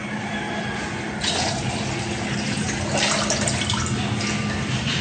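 Coconut water pouring and trickling from a freshly chopped-open green coconut into a ceramic bowl. The faint splashing grows louder about one and a half seconds in.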